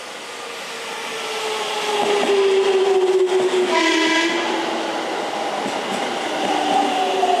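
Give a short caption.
A JR Central 313 series electric train pulling into the platform and braking: its motor whine falls steadily in pitch as it slows.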